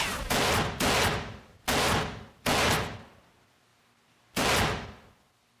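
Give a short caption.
Pistol shots at an indoor shooting range: about six single shots in an uneven rhythm, each with a short ringing echo.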